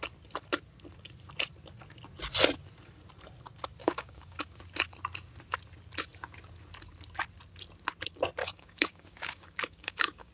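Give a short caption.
Close-miked eating of a spicy meatball soup: steady chewing full of small crunchy clicks and bites.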